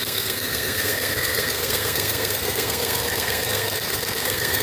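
Improvised heat pump rig running: an inverter-drive compressor powered by a VFD together with its condenser fan, a steady mechanical hum with a thin high tone held above it.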